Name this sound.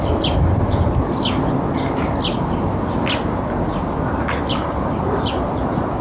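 bird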